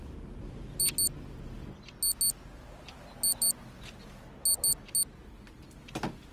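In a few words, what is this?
alarm clock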